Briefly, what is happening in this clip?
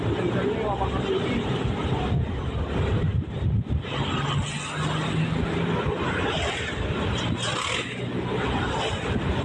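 Steady engine and road noise of a car driving on a highway.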